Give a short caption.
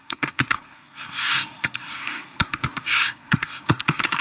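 Typing on a computer keyboard: quick runs of key clicks with short pauses between words.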